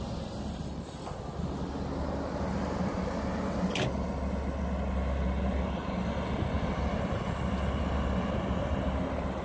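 Caterpillar 312B excavator's diesel engine running steadily under load as the machine swings and digs, with one sharp clank about three and a half seconds in.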